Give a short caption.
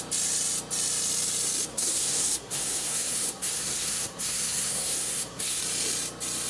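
Air-fed Raptor bed liner spray gun spraying the coating.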